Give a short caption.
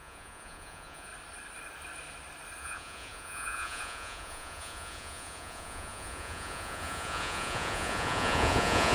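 Double-deck Intercity 2 train approaching and passing at speed, its wheels rumbling on the rails.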